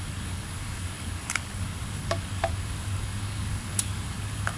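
Cinnamon sticks being snapped into pieces by hand: about five short, dry cracks spread irregularly, over a faint low hum.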